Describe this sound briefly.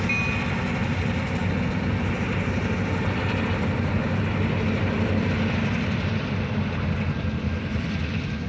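Diesel freight locomotives, led by a Canadian National unit, sounding the horn for a grade crossing in the standard long, long, short, long pattern.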